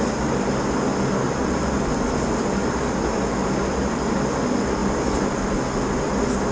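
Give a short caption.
Steady background hiss with a low hum underneath, unchanging throughout, like a fan or air-conditioner running near the microphone.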